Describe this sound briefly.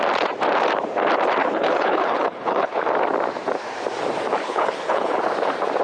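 Strong wind buffeting the microphone over waves breaking on a rocky lakeshore, a loud, continuous rushing with gusts rising and falling.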